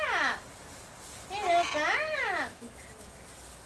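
A pet parrot making two drawn-out, speech-like calls, each rising and then falling in pitch. The second, longer call comes about one and a half seconds in.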